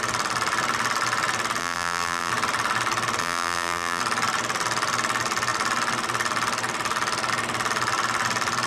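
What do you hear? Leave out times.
16mm film projector running, a steady fast mechanical clatter that does not change.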